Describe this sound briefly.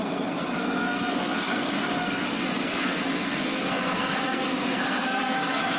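A large fire burning through a building's roof: a steady rushing noise with a few faint cracks.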